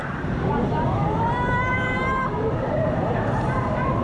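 Lazy-river water sloshing and rushing loudly against a camera held half-submerged at the surface. From about a second in, a brief high-pitched call rises and holds for about a second and a half over the water noise.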